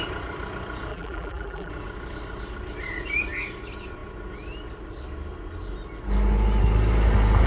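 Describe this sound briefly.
Small birds chirping a few short rising calls over a quiet outdoor background.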